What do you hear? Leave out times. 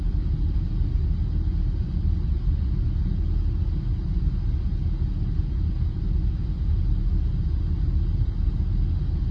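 Car engine running with a steady, even low rumble, the sound almost all in the deep bass, with no change in pitch or level.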